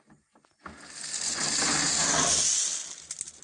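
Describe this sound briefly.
Crushed-stone chippings poured from a plastic container onto a concrete floor: small clatters of stones.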